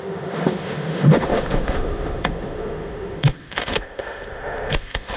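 Handling noise from the camera being picked up and moved, with fabric brushing past it: a string of sharp clicks and knocks, the loudest about three seconds in.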